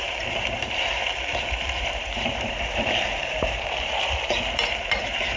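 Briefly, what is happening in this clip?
Chopped onions, tomatoes and peppers sizzling steadily as they fry in a pot.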